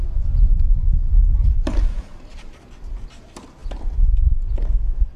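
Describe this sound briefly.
Tennis ball struck by rackets during a rally on a clay court.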